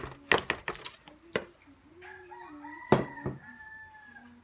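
Several sharp knocks of a utensil against the mixing bowl as sticky mashed steamed squash is scraped and tapped off, the loudest about three seconds in. From about two seconds in, a rooster crows once for about two seconds.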